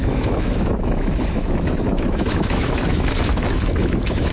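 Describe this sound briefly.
Wind buffeting a helmet- or bike-mounted camera microphone during a fast mountain bike descent on a dirt trail, with tyre noise and frequent small knocks and rattles from the bike over the ground.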